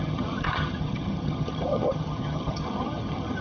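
A softball bat hitting the pitched ball once about half a second in: a single sharp crack with a short ring. Scattered voices of players around the field.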